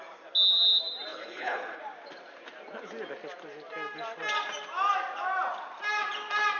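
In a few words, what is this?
referee whistle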